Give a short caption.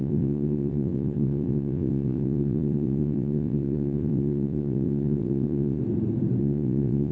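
Steady cabin noise inside a jet airliner on descent: the constant low rumble of the engines and the airflow past the fuselage.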